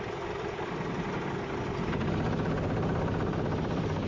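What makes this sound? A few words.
kart engine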